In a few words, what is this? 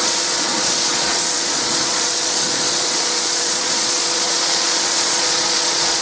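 pressure washer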